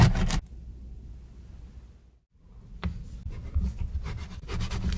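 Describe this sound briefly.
Close-up kitchen handling sounds: a knife splitting and scraping a vanilla bean on a plastic cutting board, with many small clicks, taps and scrapes.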